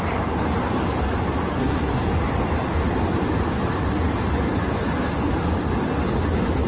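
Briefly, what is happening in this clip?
Container freight train rolling past, its wagons' wheels running over the rails with a steady clatter.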